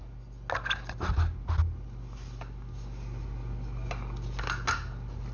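Light clicks and rubbing as a Mossberg 500 pump shotgun and its shells are handled, a few sharp clicks scattered through, over a steady low hum.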